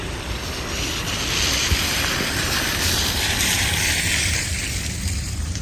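A vehicle passing on a wet, slushy road: tyre hiss swells over a couple of seconds and fades again, over a low rumble.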